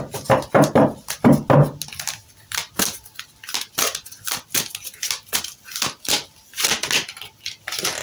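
Deck of tarot cards being shuffled by hand: a run of quick papery slaps and clicks, densest and loudest in the first two seconds, then lighter, sparser snaps.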